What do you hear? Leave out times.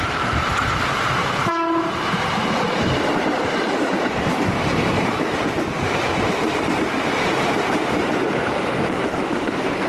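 Electric commuter trains (JR 203 and 205 series EMUs).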